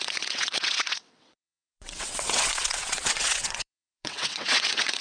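Paper being crumpled and crinkled: three bursts of dense crackling of about two seconds each, the first two cut off abruptly.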